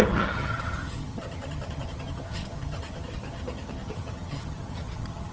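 A pen scratching on paper fixed to a wall in quick, evenly repeated drawing strokes. A short voice sound comes just after the start.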